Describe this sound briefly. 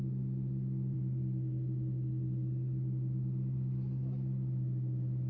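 Single-engine light aircraft's piston engine and propeller droning steadily in flight, heard from inside the cabin. The hum's pitch steps slightly up or down a few times.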